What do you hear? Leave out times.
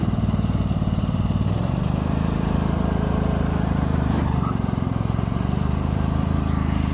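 Craftsman riding lawn tractor's engine running steadily, with a few sharp metallic clicks.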